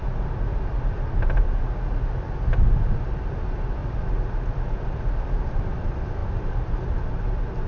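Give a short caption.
Steady road noise heard inside a moving car's cabin as it drives on a wet road: a continuous low rumble.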